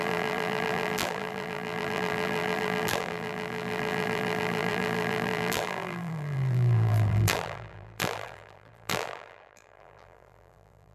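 An old Toyota four-cylinder engine runs at full revs, its pedal held down by a brick, while .458 SOCOM rifle shots crack into it, three of them a couple of seconds apart. About six seconds in the engine winds down and dies, which the shooter thinks came from a hit to the distributor. Two more shots follow about a second apart.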